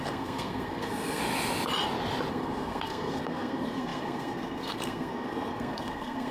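Kitchen knife slicing and dicing raw tuna on a plastic cutting board, with three sharp taps of the blade on the board between about one and a half and three seconds in, over steady background noise.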